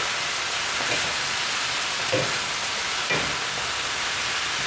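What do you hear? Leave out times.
Stir-fry vegetables sizzling in a hot frying pan as two wooden utensils stir and toss them.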